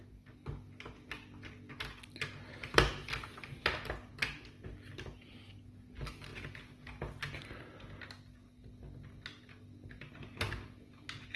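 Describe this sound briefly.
Hard plastic parts of a Nerf Rival Roundhouse blaster being handled and fitted together by hand: irregular clicks, taps and light knocks.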